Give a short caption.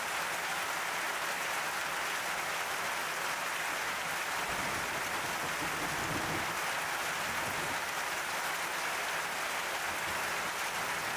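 Torrential rain from a sudden cloudburst pouring down, a dense, steady hiss, with low rumbles now and then.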